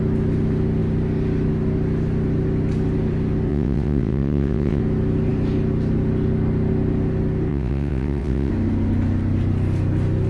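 Nissan Skyline GT-R R32's RB26DETT twin-turbo straight-six idling steadily with the bonnet open. The idle note shifts slightly about seven and a half seconds in.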